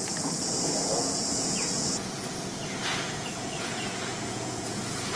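Steady high-pitched insect drone over outdoor background noise, cutting off suddenly about two seconds in; a few faint short chirps follow.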